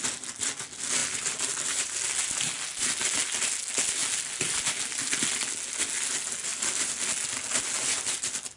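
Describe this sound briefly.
Cellophane film wrapped around a head of iceberg lettuce crinkling and crackling continuously as it is gripped and worked by hand.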